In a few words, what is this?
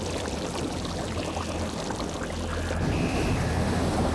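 rushing noise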